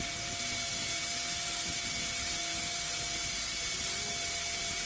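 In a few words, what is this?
angle grinder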